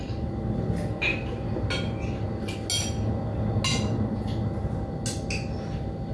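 Spoon and fork clinking and scraping against a bowl while eating: a string of light clicks, the two loudest about three and four seconds in.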